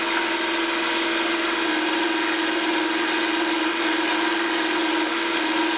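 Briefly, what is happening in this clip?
Old Craftsman drill press motor switched on with a sudden start and running at a steady hum.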